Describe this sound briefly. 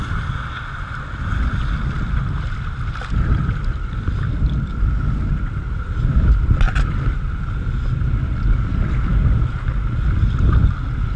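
Whitewater kayak heard from a camera on its front deck: rushing river water and the splash of paddle strokes, with wind buffeting the microphone.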